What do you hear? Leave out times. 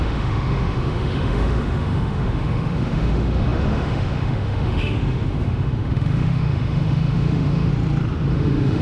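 Motorcycle riding through town traffic.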